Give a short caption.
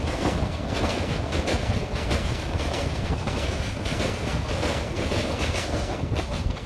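Passenger train running, heard from an open coach window: wheels clattering on the rails over a steady rumble.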